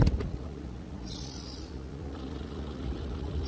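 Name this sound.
magpie-robin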